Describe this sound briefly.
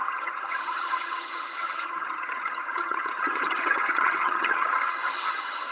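Scuba diver breathing underwater through a regulator.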